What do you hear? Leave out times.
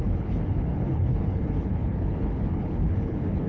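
Steady cabin noise of an Airbus A320-214 on approach, heard from a window seat over the wing: the CFM56 engines and the airflow over the extended flaps make an even, deep rumble.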